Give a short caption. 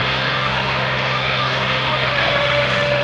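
Two Massey Ferguson diesel tractors, an MF 260 and an MF 240, working hard in tandem to pull a heavily loaded trolley. The engines give a steady low drone under load.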